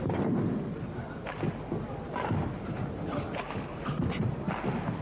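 Badminton rally: rackets striking the shuttlecock with sharp cracks about once a second, mixed with the thud of players' footsteps and lunges on the court, over a steady hall background.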